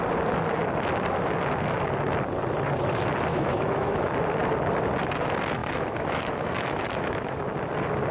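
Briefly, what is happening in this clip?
Motorcycle engine running while riding at speed, mixed with wind rushing over the microphone.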